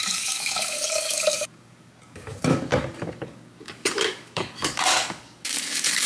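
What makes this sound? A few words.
kitchen sounds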